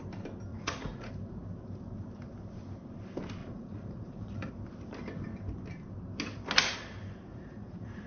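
Hands working a part loose at the back of a Harley-Davidson touring motorcycle: scattered clicks and knocks of the part being handled, the loudest about two-thirds of the way through.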